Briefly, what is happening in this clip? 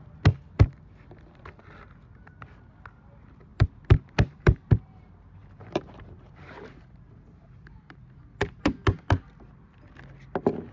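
Sharp knocks on a wooden table while slipper lobsters are being cleaned: the shells or a knife striking the boards, in quick groups of three to five.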